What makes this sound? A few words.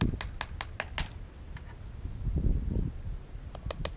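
hammer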